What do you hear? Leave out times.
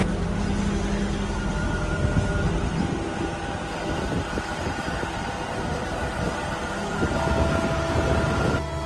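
Kodiak K10 tracked digger derrick's engine running as the rubber-tracked carrier crawls over rough ground, a steady mechanical drone whose level and pitch jump abruptly a few times.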